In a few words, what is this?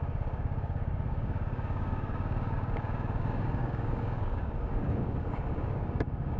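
motorcycle engine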